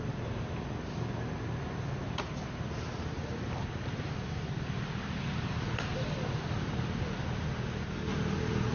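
Outdoor ambience with a steady, high-pitched insect trill and a low background hum, broken by two sharp clicks, one near two and a half seconds in and another about three and a half seconds later.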